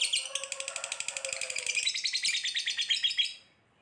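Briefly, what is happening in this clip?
A lovebird's ngekek: a long, fast chattering trill of rapidly repeated high notes.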